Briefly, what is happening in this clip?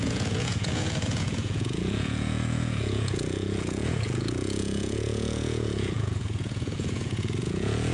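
Dirt bike engine revving up and down as it is ridden off-road, its pitch rising and falling again and again.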